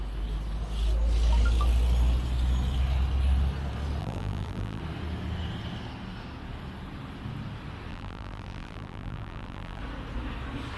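City street traffic: a motor vehicle's engine passes close, loudest about one to three seconds in, then dies away to steady traffic noise.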